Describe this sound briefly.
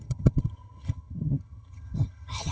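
Handling noise on a phone's microphone: several sharp knocks and thumps as the phone is grabbed and moved.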